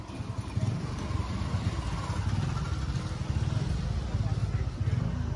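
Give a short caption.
Busy market street ambience.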